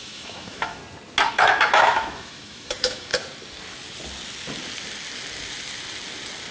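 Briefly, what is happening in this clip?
Vegan butter foaming and sizzling with garlic cloves and thyme in a hot wrought-iron pan, a faint steady hiss.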